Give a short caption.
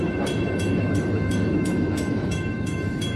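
Railroad grade-crossing warning bell ringing in rapid, evenly spaced strokes over a steady low noise.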